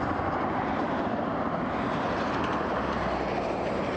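Steady traffic noise from vehicles passing close by on a busy highway.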